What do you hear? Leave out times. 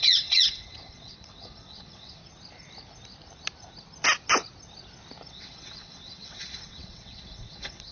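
A parakeet calling: two runs of rapid, shrill repeated screeches, about six in quick succession each, and a single falling call before the first run.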